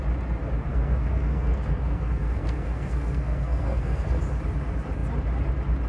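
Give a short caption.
Sportfishing boat's engine running steadily under way, a low even drone with water noise over it.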